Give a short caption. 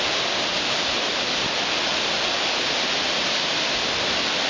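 Fast, turbulent river rapids rushing steadily.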